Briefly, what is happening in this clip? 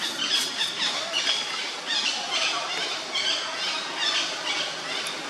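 Monkeys calling: many short, high-pitched calls in quick succession, overlapping one another.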